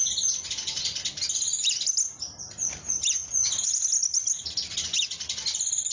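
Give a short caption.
Crimson sunbird singing.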